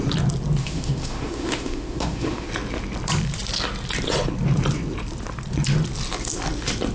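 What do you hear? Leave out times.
Close-miked biting and chewing of butter-sauce-soaked corn on the cob, with irregular crunchy bites and wet clicks.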